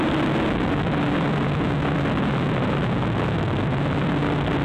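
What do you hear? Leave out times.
Model aircraft's engine heard through its onboard camera's microphone: a loud, steady droning buzz mixed with wind rush, its pitch shifting up and down through the flight.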